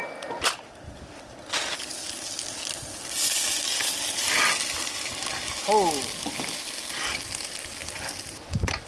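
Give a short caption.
Leftover lasagna sizzling as it heats in cookware, with a few sharp clinks and knocks of the cookware.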